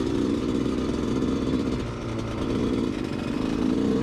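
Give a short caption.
ATV engine running under throttle.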